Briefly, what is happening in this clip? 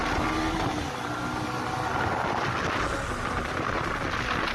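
Yamaha sport motorcycle's engine running at road speed under way, with wind rushing over the microphone.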